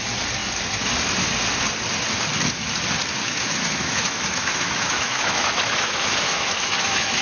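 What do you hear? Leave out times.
Several Plarail Advance battery-powered toy shinkansen trains running on plastic track: a steady whirr of small electric motors mixed with the rattle of wheels on the rails.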